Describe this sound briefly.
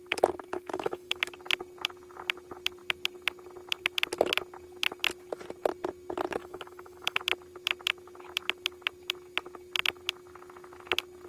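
Rapid clusters of clicking from a computer keyboard and mouse, over a steady electrical hum.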